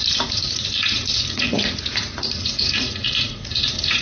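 Pieces of labang fish fat frying in their own rendered oil in an aluminium wok: steady sizzling with many small crackles, and a single light knock about one and a half seconds in.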